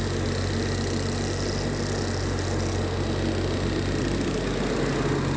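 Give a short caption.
Tata Hitachi EX70 mini excavator's diesel engine running steadily.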